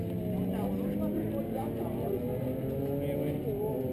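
Ducati Monster S2R 800's air-cooled L-twin idling steadily while the bike stands still, with people talking over it.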